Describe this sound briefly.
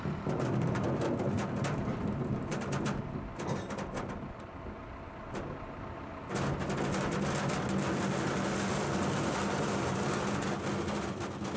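Farm tractor engine running.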